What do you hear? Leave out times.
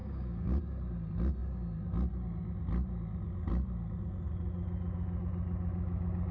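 Diesel truck engine running through a tall bed-mounted exhaust stack.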